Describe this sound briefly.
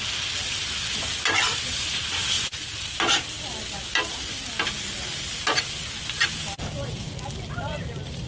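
Brussels sprouts frying on a flat-top griddle while a metal spatula scrapes and clacks against the griddle surface, about a dozen sharp strikes.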